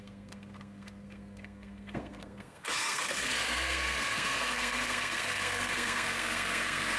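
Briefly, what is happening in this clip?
Freshly rebuilt Kia G4NA engine's first start.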